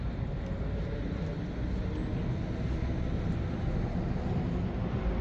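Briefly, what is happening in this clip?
Steady low rumble of outdoor background noise, without breaks or distinct events.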